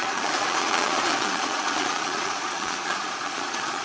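Countertop blender running steadily on its frozen-dessert setting, blending yogurt, mango chunks and ice into a smoothie.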